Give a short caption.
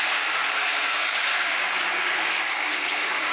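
Mitsubishi MT16D compact tractor's diesel engine running under load while its PTO drives a Komondor SFK-105 two-drum mower cutting grass: a steady, even mechanical noise of engine, spinning drums and driveline.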